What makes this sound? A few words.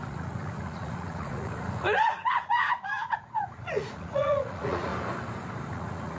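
laughter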